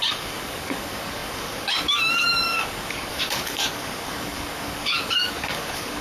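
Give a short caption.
Tabby kitten giving three high-pitched cries.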